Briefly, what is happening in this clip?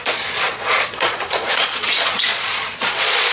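Cardboard and polystyrene foam packaging being handled while a boxed set of glass containers is unpacked: irregular scraping, rubbing and rustling as a box slides out of a carton, tape is cut with scissors and the box is opened.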